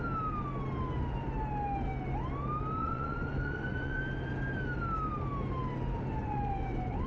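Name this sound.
siren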